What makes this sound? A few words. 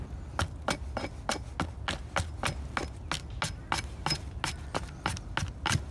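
axe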